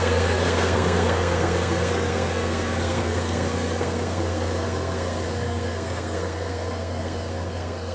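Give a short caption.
John Deere 6900 tractor's 6.8-litre six-cylinder diesel engine running steadily as it pulls a heavy plough through hard soil.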